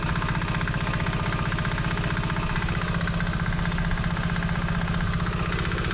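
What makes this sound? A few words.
diesel engine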